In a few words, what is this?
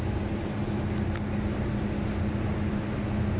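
ship engine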